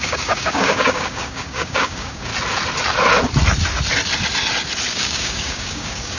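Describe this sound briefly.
Garden hose spray splashing against a dirt bike's bodywork and rear wheel and spattering onto wet grass, an uneven splashing hiss.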